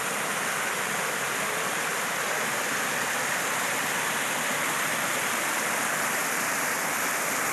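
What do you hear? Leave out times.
A shallow forest creek rushing over flat rock into small rapids and white water: a steady, unbroken rushing of water.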